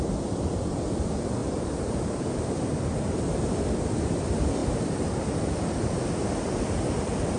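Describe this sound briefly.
Ocean surf breaking and washing up a sandy beach as a steady low rush.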